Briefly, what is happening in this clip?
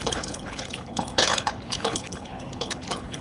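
Hands eating chicken curry from steel plates: scattered small clicks and clinks as metal rings and bracelets tap the plates.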